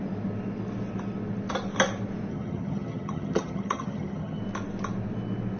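Ripe palmyra palm fruit being rubbed by hand against a flat hand grater in a steel bowl to press out its pulp: a wet rubbing with scattered clicks of the grater against the bowl, the loudest about one and a half seconds in. A steady low hum runs underneath.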